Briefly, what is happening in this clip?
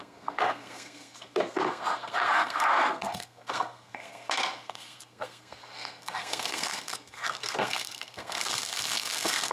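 Plastic wrapping being torn and crinkled in irregular bursts as a sealed box of trading cards is unwrapped and opened.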